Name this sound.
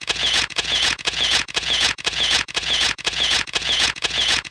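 soundtrack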